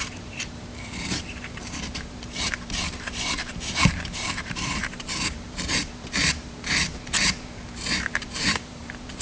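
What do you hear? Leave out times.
Medium-grit sandpaper rubbed by hand over the tip of a wooden dowel, rounding over its edges.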